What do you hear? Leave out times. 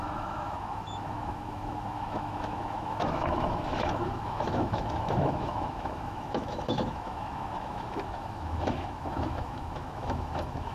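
Water washing along a First 30 sailboat's hull under sail, with wind noise, and several sharp knocks and clatters on deck.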